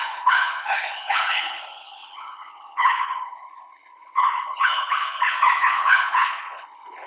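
Boar-hunting dogs yipping in quick runs of high yelps, three bursts with short pauses between them.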